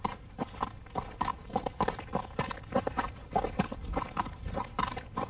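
A horse's hooves clip-clopping at a walk, a string of sharp, uneven steps, with a person's footsteps walking alongside.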